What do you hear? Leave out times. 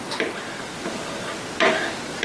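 Hand tools scraping and rubbing on a wooden tabletop as nail holes are filled with melted burn-in stick: faint scattered taps and scrapes.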